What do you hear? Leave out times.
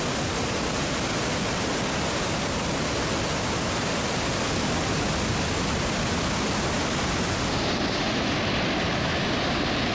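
Victoria Falls on the Zambezi River.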